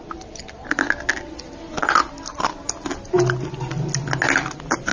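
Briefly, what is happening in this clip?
Slate pencil being bitten and chewed.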